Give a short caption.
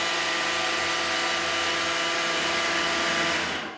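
iRobot Roomba 650 robot vacuum cleaner running on a tiled floor: the steady whirr and whine of its vacuum motor and brushes.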